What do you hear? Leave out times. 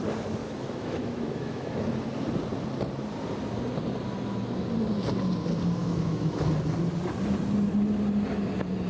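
Outboard boats running fast through rough chop, with rushing water and spray and wind buffeting the microphone. A single outboard drones on a small skiff.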